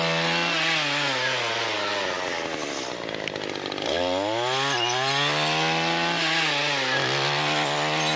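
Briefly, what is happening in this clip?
Gas string trimmer fitted with a saw blade cutting through privet and wisteria brush. Its engine revs up and drops back again and again as the throttle is worked and the blade bites into stems, with a few longer held revs in between.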